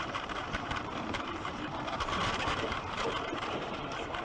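Heavy rain striking a car's windshield and roof, heard from inside the car: a loud, steady hiss crowded with sharp ticks of drops hitting.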